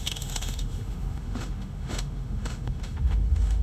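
Crunchy bites and chewing of a pastry Pop-Tart topped with Rice Krispies: a quick run of crisp crunches at first, then a few scattered ones, over a low rumble.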